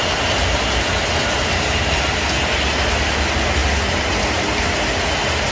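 Steady rain heard from inside a room: an even hiss with a low rumble underneath.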